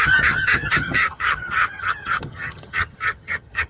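A man's high-pitched cackling laughter, a rapid string of short bursts several a second, fading toward the end into fainter breathy gasps.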